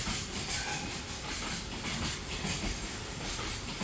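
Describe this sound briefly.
Loaded JR Freight Koki container wagons rolling past at speed: a continuous clickety-clack of wheels over rail joints with steady rumble and hiss.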